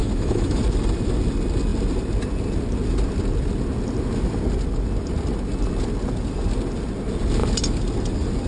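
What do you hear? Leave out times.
A 4x4 driving on a stony desert track: a loud, steady low rumble of engine and tyres on gravel, with one sharp knock late on.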